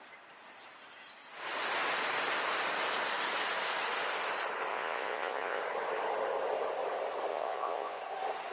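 Double-stack freight train rolling past close by: a steady rush of steel wheels on rail that comes in suddenly about one and a half seconds in and fades near the end, with only faint train noise before it.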